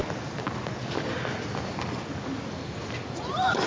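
Hushed tennis stadium between points: low, even crowd ambience with a few faint taps. Near the end come a single sharp knock and a brief rising call.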